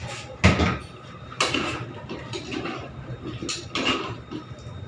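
A spoon stirring potatoes in a metal cooking pot, knocking against the pot about five times.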